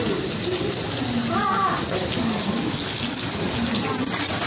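Greens frying in a steel wok over a wood fire, a steady sizzle.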